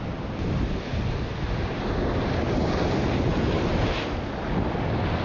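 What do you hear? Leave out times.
Heavy sea surf continuously surging and breaking against shore rocks, with wind buffeting the microphone.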